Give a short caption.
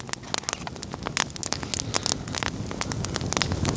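Campfire logs burning and crackling.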